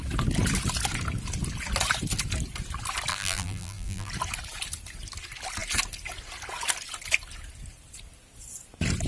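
Raw chicken pieces being washed by hand in a pot of water: irregular sloshing, splashing and wet squelching as the meat is stirred and squeezed. A louder low rumble comes in near the end.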